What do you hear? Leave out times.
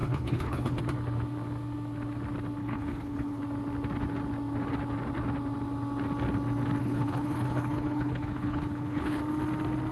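Car engines heard from inside the tuned MK7 GTI, with a V8 car running alongside: a steady cruising note.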